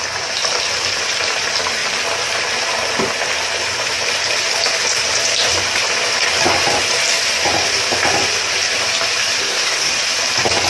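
A samosa deep-frying in hot oil in a kadai: a faint, steady sizzle with scattered small crackles.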